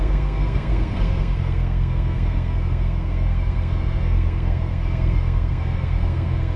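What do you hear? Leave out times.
Light aircraft's propeller engine running steadily, heard from inside the cockpit.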